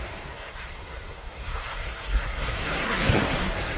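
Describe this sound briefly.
Ocean waves breaking and washing in.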